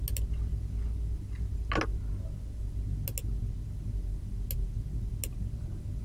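A computer mouse button clicking several times, some clicks in quick pairs, over a faint steady low hum. A short, duller knock about one and a half seconds in is the loudest sound.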